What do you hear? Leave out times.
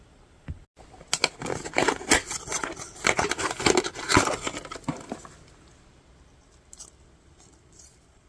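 Plastic toy packaging crinkling and tearing as it is unwrapped by hand, in four bursts of crackling.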